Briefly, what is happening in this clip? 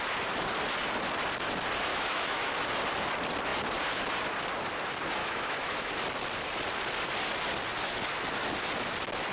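Loud, steady rush of wind over a helmet-mounted camera microphone on a motorcycle moving at road speed, with no clear engine note above it.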